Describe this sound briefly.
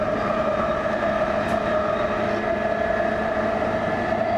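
Running sound heard inside an E233-series electric train's motor car: the steady rumble of the wheels on the rails under the whine of the traction motors. The whine climbs slowly in pitch as the train gathers speed.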